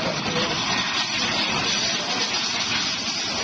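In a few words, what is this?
RC jet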